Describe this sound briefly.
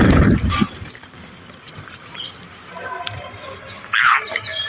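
Rose-ringed parakeets and a house crow pecking rice grains off concrete: scattered sharp pecking clicks.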